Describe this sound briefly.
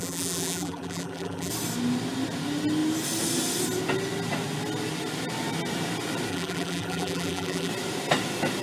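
Running sound inside a Kotoden 1300 series electric car (ex-Keikyu old 1000 series, resistance-controlled, with DC series-wound traction motors).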